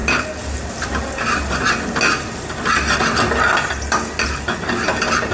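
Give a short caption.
Julienned green chilli sautéing in hot oil in a pan: a steady sizzle with a spoon stirring and scraping against the pan in frequent short clicks.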